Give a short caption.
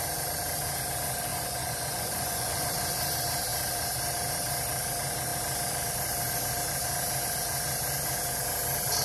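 A Master G22 airbrush spraying paint, a steady hiss of air, over the steady hum of a small airbrush compressor. Both start at the outset and hold level throughout.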